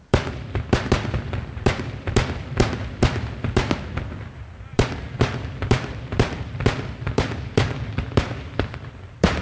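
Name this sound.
fireworks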